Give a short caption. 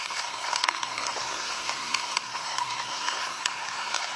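Wind and rain rushing and crackling over the microphone on a moving motorcycle, with the Kawasaki ZX-6R's inline-four engine faintly underneath.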